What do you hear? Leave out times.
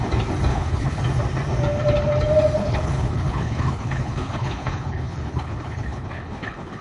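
Taff Vale Railway No. 85, an 0-6-2 steam tank locomotive, working past with a train of coaches.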